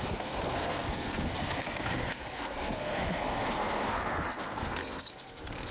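Rhythmic footfalls of a person jogging on a concrete sidewalk, with the handheld camera jostling in time with the stride. The sound dips briefly about four and a half seconds in.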